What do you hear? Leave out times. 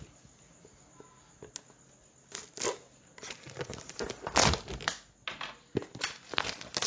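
Clear plastic shrink-wrap on a cardboard camera box being cut open and torn off, with scattered short rustles and clicks.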